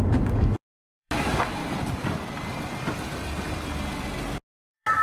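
2002 BMW M3 on the move: engine and road rumble inside the cabin, then, after a short silent cut, the car's straight-six and tyres heard from outside as it drives slowly. Near the end a different sound starts, sharp clicks over two steady high tones.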